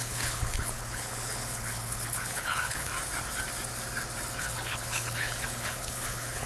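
A dog panting hard while playing, with scattered small rustles and a thump about half a second in.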